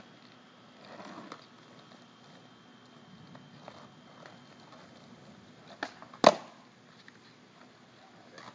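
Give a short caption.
Skateboard on asphalt: sharp clacks of the tail snapping down and the board landing during ollie attempts.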